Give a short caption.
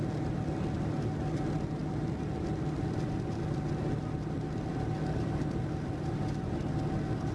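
Boeing 787-9's Rolls-Royce Trent 1000 turbofan heard from inside the cabin while climbing out.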